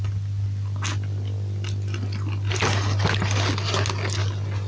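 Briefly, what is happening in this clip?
Close-up eating sounds of a person biting into and chewing chicken wings.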